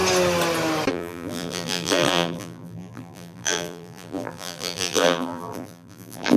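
Thin wire scraping and rubbing over bark and wood as it is pulled around a log, with a quick run of clicks near the end as pliers twist the wire tight. A falling whine dies away about a second in.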